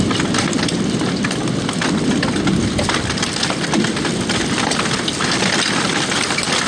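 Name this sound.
thunderstorm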